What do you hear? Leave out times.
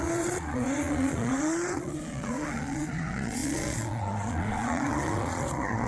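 A car engine revved hard again and again.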